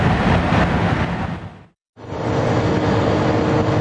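Engine, wind and tyre noise inside a supercar's cabin at top speed, around 330 km/h. It fades to a moment of silence about two seconds in. The noise then comes back up from inside a Lamborghini Aventador at high speed, with the steady drone of its V12 running under load.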